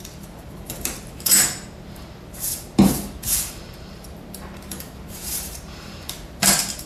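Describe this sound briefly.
Hands handling cardstock cake-topper pieces and a small handheld tool on a wooden tabletop: irregular small clicks, taps and paper rustles.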